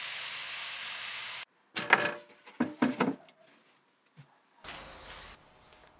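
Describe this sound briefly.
Arc welding.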